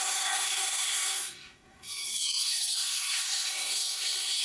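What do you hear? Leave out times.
Electric rotary tool with a small cut-off wheel cutting a slot in thin sheet metal: a high whine whose pitch sags and wavers as the wheel bites.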